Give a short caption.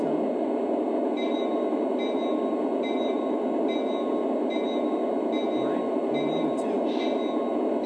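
Lionel SD70ACE model locomotive's onboard sound system playing a steady diesel idle rumble through its small speaker, the engine sound started up for a running session.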